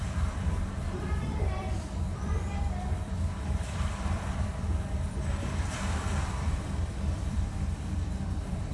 Maritime museum
inside the new installation on whale hunting